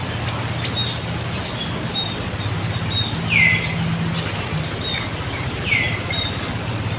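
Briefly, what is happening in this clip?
Bird chirps: short calls sliding down in pitch, repeated irregularly over steady outdoor background noise.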